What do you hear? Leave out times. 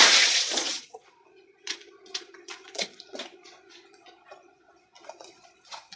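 A rubber squeegee is pushed in several strokes over plastic film on a foamy wet rug, each a scraping swish ending in a click.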